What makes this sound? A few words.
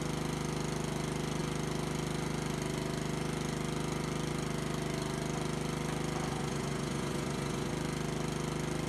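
lawn mower engine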